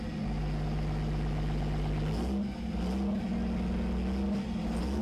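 An engine running steadily with a deep hum, its note stepping up a little about two seconds in.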